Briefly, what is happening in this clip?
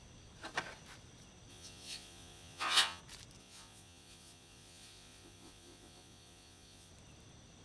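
Scattered light clicks and knocks of a metal camp pot and small items being picked up and set down on a camp table.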